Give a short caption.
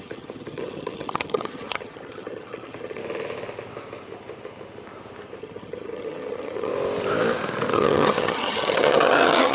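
An off-road motorcycle engine approaching along a dirt track.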